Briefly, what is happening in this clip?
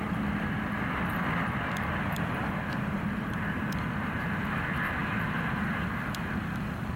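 Airliner jet engines, a steady loud rumble with a hiss above it.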